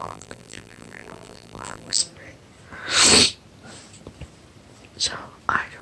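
A woman's soft whispering and breathing close to the microphone, with one loud, breathy burst of air lasting about half a second, two and a half seconds in.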